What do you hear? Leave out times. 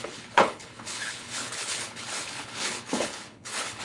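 Aluminum foil crinkling and rustling as a sheet is laid over a foil-lined baking sheet and crimped down around the edges to seal it, with a few sharper crackles.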